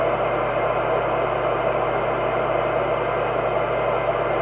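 Skiptech TI4000FM FM CB radio's speaker hissing steadily with the squelch open and no signal coming in: the plain receiver noise of an FM set as the squelch is brought back down toward threshold.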